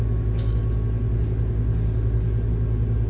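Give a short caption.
Electric pottery wheel motor running with a steady hum.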